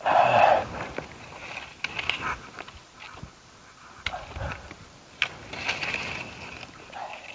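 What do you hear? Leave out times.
Irregular rustling, scraping and sharp knocks of bamboo trunks and leafy stems being gathered and dragged by hand.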